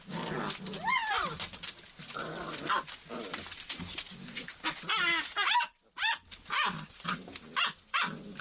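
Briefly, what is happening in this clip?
Several hound puppies play-fighting, with a busy run of small growls, yips and whines. Scrabbling paws click and scuff on newspaper underneath.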